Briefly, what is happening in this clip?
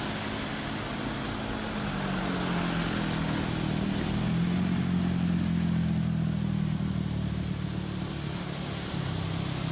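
Garuda Indonesia Airbus A330's jet engines running at low thrust while it taxis: a steady engine hum and rush.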